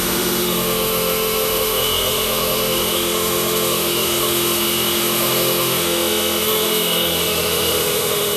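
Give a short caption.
Corded Porter-Cable jigsaw running continuously as its blade cuts through the top of a plastic 55-gallon drum.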